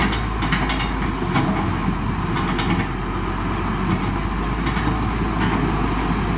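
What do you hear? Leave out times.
LiuGong motor grader's diesel engine running steadily as the machine drives forward with its blade down through loose gravel road base, with irregular crunches and clatters of stones under the blade and tyres.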